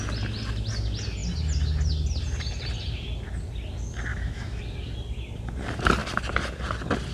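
Birds chirping in the first couple of seconds over a low steady hum. About six seconds in come a few sharp clicks and knocks with rustling, as a canvas seat is worked onto the metal poles of a collapsible camping chair frame.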